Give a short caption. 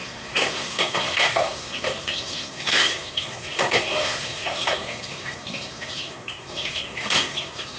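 Kitchen cooking sounds.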